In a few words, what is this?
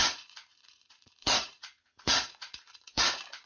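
BB pistol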